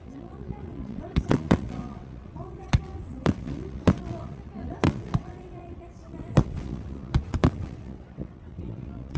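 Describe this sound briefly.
Aerial firework shells bursting one after another in a continuous display.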